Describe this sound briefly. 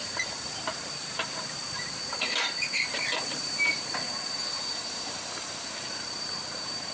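Insects singing as one steady high-pitched drone over a faint hiss.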